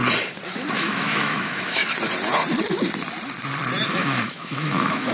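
A man snoring in his sleep, several rough snores in a row.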